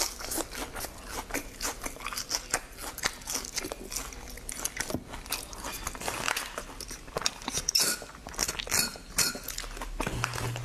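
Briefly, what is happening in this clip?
Close-miked biting and chewing of crumb-coated deep-fried balls: a dense, unbroken run of crisp crunches as the fried crust breaks between the teeth.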